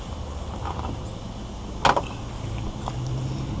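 Steady low outdoor rumble with a single short knock about two seconds in, as of a hand or gear bumping the plastic hull of a sit-in kayak.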